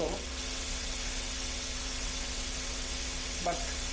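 Steady electrical mains hum in the recording, low and unchanging, with a faint high whine above it. A voice speaks one short word at the start and another near the end.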